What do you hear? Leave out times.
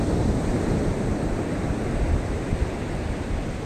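Rough-sea surf breaking on a sandy beach, a steady wash of noise that swells and falls in slow surges, with wind buffeting the microphone.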